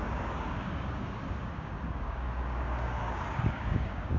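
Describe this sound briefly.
City road traffic.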